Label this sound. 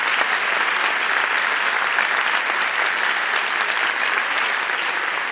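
applause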